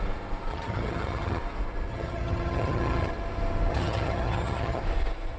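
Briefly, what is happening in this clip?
Case IH Magnum tractor's diesel engine running steadily under load as it pulls a corn planter across the field, a low rumble under a steady high whine.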